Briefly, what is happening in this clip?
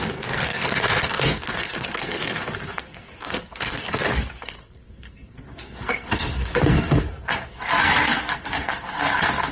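Plastic LEGO bricks being handled and snapped together: scattered sharp clicks with a few loud snaps, and stretches of denser rattling as pieces are sorted through.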